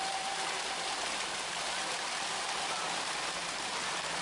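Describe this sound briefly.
Fountain water jets falling and splashing steadily into a stone basin, a continuous rain-like rush of water.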